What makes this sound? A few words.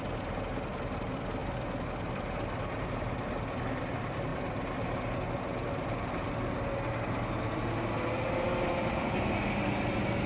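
diesel engine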